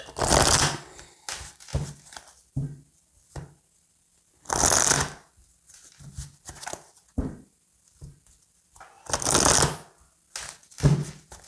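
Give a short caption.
A deck of oracle cards shuffled by hand.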